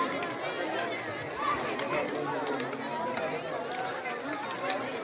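Overlapping chatter of a group of people talking at once around a dining table, with no single voice standing out.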